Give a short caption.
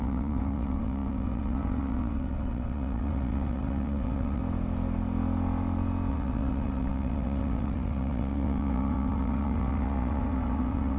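Motorcycle engine running under steady load at an even pitch while climbing a winding mountain road.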